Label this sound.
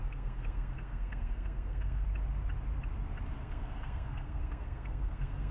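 turn signal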